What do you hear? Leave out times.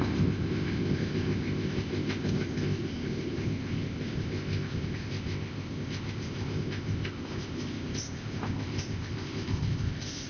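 Freight train wagons rolling past close by: a steady, loud rumble of steel wheels on rail.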